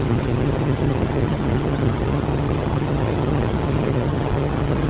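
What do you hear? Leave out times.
Waterfall rushing.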